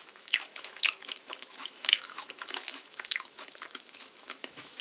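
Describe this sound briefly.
Close-miked crisp crunching bites and chewing of a chocolate-coated palmier carré, a flaky French puff pastry.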